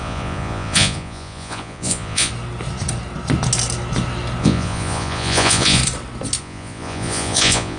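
A handful of sharp clicks and light taps from hands handling the small plastic clips on the aluminum greenhouse frame bars, over a faint steady low hum.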